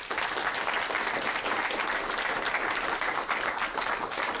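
Audience applauding: loud, dense clapping that breaks out all at once and holds steady.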